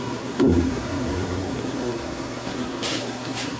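Steady machine hum from the shop floor, with one dull knock about half a second in and two faint brushing sounds near the end.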